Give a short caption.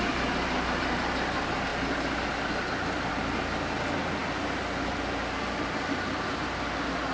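Trackless tourist train running, a steady engine hum with an even hiss that fades a little as the train pulls away.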